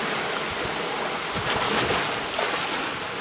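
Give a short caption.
Small waves breaking and washing up on a sandy beach and around rocks.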